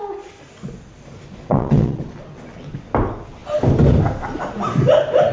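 A person falling onto padded gym mats: three thuds, the third the loudest, followed by faint voices.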